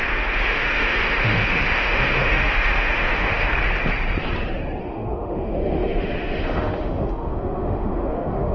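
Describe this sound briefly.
Water rushing down an open waterslide under a sliding rider, heard close up with spray splashing over the microphone.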